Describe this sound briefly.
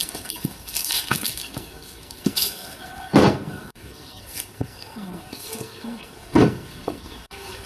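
Raw chicken being chopped with a cleaver on a wooden cutting board: irregular heavy chops, a few of them much louder than the rest.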